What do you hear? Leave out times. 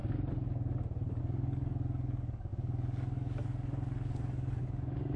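Dirt bike engine running steadily at low, fairly even revs while riding a woods trail, with occasional short rises in pitch and scattered knocks and rattles from the bike over the rough ground.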